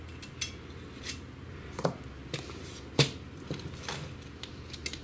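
Light clicks and clacks of small plastic and metal parts being handled as the heating lamp is worked loose from the fuser of a Samsung ML-1210 laser printer. There are about half a dozen scattered clicks, the loudest a little over two and a half seconds in.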